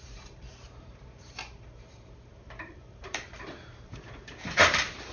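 A hand brushing and knocking against the turning blades of a Hunter Original ceiling fan to slow it to a stop: scattered short rubs and knocks, the loudest about four and a half seconds in, over a faint low hum.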